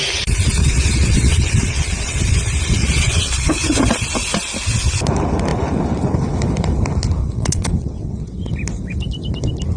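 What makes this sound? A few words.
campfire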